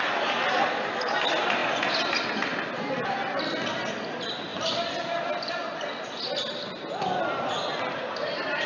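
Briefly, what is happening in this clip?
Basketball gym during play: a basketball dribbled on the hardwood court under the steady chatter and shouts of the crowd in a large echoing hall.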